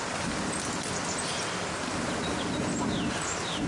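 A person blowing on the embers of a wood fire in a stone hearth to kindle it: about three long blows with short pauses for breath between.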